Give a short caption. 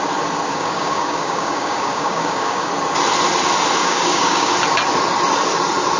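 Pen-style hot air rework tool blowing a steady hiss of hot air onto an SMD chip to melt its solder.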